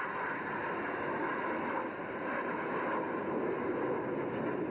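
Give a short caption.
Jet aircraft flying over in a display, a steady rushing jet noise with no rise or fall.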